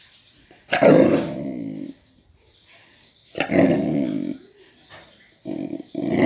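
Puppy growling in four drawn-out bursts with short gaps between them; the first is the longest, about a second.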